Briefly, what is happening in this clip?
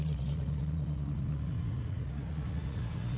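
Classic cars' engines running as the cars roll past in a line, with a steady low rumble that shifts pitch a few times.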